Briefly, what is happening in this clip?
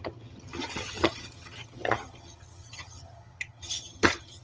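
Hands crushing and crumbling blocks of gym chalk over loose chalk powder: irregular dry crunches and crackles, some sharp, a few strong squeezes among softer crumbling. A steady low hum runs underneath.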